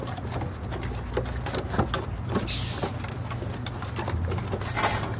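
Glen of Imaal Terrier puppies' paws and claws clattering on slatted plywood ramps as they climb and scramble over them: irregular clicks and knocks, with a louder knock about five seconds in.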